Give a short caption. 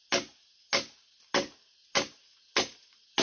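A blade chopping on wood.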